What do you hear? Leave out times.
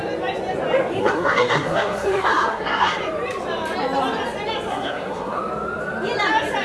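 Theatre audience murmuring and chatting in the dark.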